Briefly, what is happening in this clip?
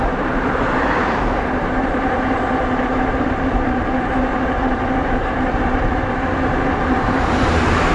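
Nakto F6 electric fat bike cruising at about 20 mph: a steady hum from the bike with rumbling wind on the microphone, and cars swishing past several times.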